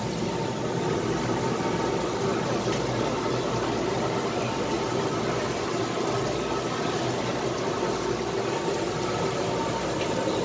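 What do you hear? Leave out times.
Steady background hum and hiss of a seafood market.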